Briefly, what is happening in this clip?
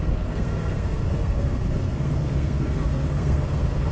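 Motorcycle engine running steadily at cruising speed, with tyre noise from riding on a gravel road.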